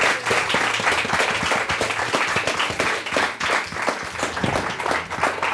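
Studio audience applauding: many hands clapping densely and steadily.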